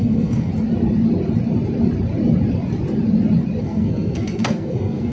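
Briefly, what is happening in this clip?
Airliner cabin noise: a steady low rumble of engines and rushing air, with a faint hum, heard inside the cabin.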